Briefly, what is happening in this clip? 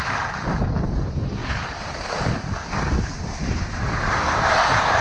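Skis hissing and scraping over groomed snow at speed, with wind buffeting the GoPro's microphone.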